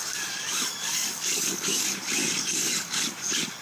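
Traxxas Summit electric RC truck's motor and gear drive whining in a string of short throttle bursts, about two a second, as it crawls up a bank over sticks.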